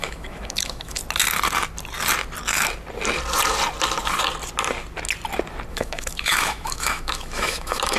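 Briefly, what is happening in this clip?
Close-miked biting and chewing of a toasted grilled cheese sandwich and Cheez-It crackers dipped in tomato soup: many crisp crunches, with quieter chewing between them.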